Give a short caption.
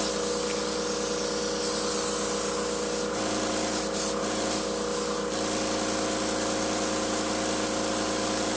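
Titan AirCoat air-assisted airless paint sprayer running: a steady machine hum from its motor and pump, and the hiss of paint spraying from the gun, which swells and fades as the trigger is worked. A lower hum cuts in and out several times.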